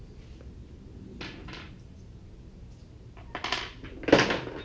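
Metal clinks and clanks as the jackplate adapter bracket and its bolts are handled against the jack plate: a couple of light clicks, then two louder clanks less than a second apart, the second the loudest.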